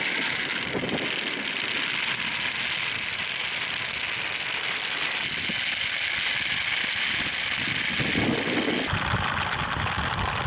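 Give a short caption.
Dozens of small plastic balls rolling and clattering down plastic marble-run chutes and rain-gutter tracks: a dense, continuous rattling rumble whose character changes abruptly several times.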